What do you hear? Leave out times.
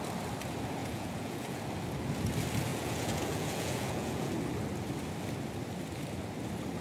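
Outdoor wind noise.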